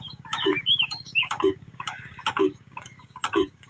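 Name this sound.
stationary engine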